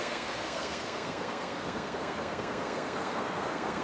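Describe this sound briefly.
Beach surf washing in, with wind buffeting the microphone. It is a steady rush that swells and eases, with abrupt jumps a few times.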